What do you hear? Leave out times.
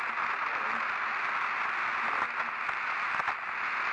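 Steady radio static hiss on a voice communications channel, with no voice coming through; the hiss sits in a narrow middle band with a couple of faint clicks.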